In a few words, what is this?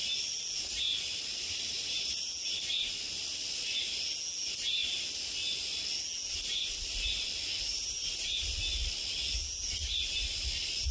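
cicada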